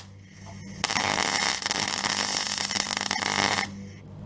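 MIG welder arc plug-welding a steel sill panel: a brief sputter just as the arc is struck, where the wire bounces off the non-conductive zinc-rich primer, then about three seconds of continuous crackling from about a second in as the arc, with the welder turned up high, burns through the paint into the metal. The crackling stops sharply near the end.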